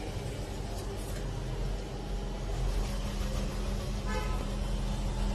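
Street traffic rumbling steadily, with a short vehicle horn toot about four seconds in.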